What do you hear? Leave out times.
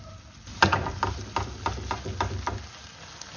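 Minced duck meat sizzling in a nonstick frying pan as white wine is poured in, over a steady low hum.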